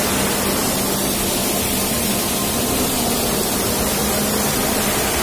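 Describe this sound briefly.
Water of a small hill stream spilling down from a pool and rushing on downhill: a steady rushing hiss.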